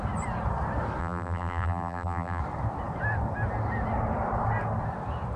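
Distant flock of geese honking: many faint, scattered calls over steady background noise.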